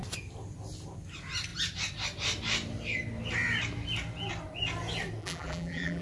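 Birds chirping: a run of short, quick calls, busiest through the middle, over a faint steady low hum.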